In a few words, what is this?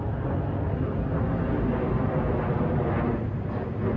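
vehicle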